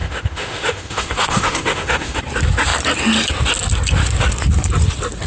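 Dog panting close by during play, with scattered short clicks and rustles.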